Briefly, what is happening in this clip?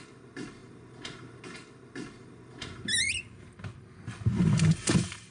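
Soft, evenly spaced footfalls.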